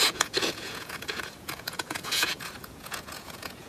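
Scissors cutting printed paper: a few faint, short snips, with light rustling of the paper sheet as it is turned.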